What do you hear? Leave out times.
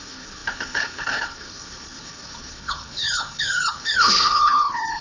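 A dog whimpering.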